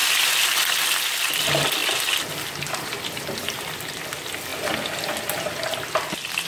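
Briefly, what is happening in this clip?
Duck wing pieces sizzling in hot cooking oil in a frying pan.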